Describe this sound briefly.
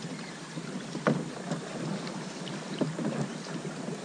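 A plastic kayak on calm water: faint water sounds against the hull, with scattered light knocks and clicks from handling gear on board.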